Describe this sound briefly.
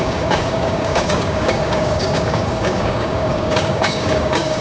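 Freight train of tank cars rolling past, wheels clicking over rail joints with a steady high-pitched ring from the wheels.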